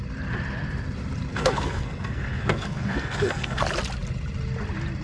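A hooked freshwater drum (sheephead) thrashing at the surface, throwing several sharp splashes about one and a half to three and a half seconds in, over a steady low rumble.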